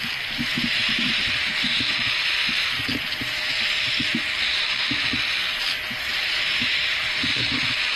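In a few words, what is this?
robot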